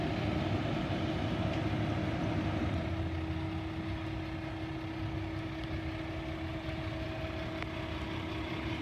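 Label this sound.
truck engine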